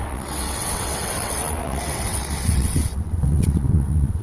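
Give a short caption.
Aerosol carburettor cleaner hissing out through its straw nozzle into a throttle body in four bursts with short breaks, to loosen carbon deposits around the throttle valve.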